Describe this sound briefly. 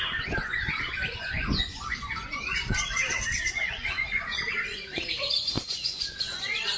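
Several caged white-rumped shamas (murai batu) singing at the same time, a dense tangle of overlapping whistles, trills and chirps with no pause.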